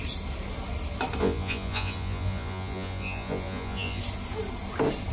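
Scattered light clicks and knocks of steel engine parts being handled and set into an aluminium motorcycle crankcase, with one sharper knock about five seconds in. A few short high squeaky chirps sound between them, over a steady low hum.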